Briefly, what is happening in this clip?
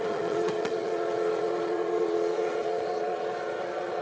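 Steam locomotive C11 325, a JNR Class C11 tank engine, running past under steam, its exhaust and wheels on the rails sounding steadily.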